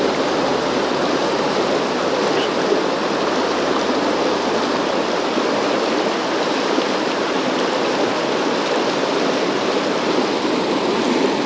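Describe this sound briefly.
River water rushing steadily through a fast-flowing stretch, an even, unbroken sound.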